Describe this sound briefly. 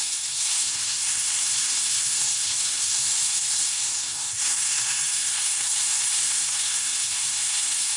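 A piece of beef round searing in olive oil in a frying pan, sizzling steadily.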